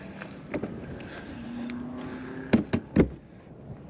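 Three sharp knocks on the fifth-wheel trailer's exterior sidewall panel, close together about three seconds in, over outdoor background noise.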